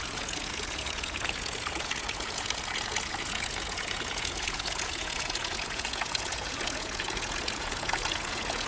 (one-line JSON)
{"title": "Pl. des Thermes, Aix-les-Bains, France - Fontaine", "date": "2019-11-16 16:50:00", "description": "Autour de la fontaine d'eau potable près de l'Astoria, bruits de la circulation urbaine.", "latitude": "45.69", "longitude": "5.92", "altitude": "274", "timezone": "Europe/Paris"}